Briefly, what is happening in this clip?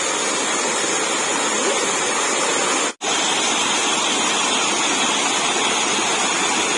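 Small forest stream rushing steadily over rock ledges and little cascades.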